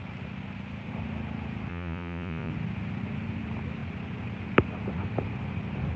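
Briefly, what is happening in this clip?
A motor vehicle's engine running at a steady idle, a low even hum. Two sharp knocks cut through it.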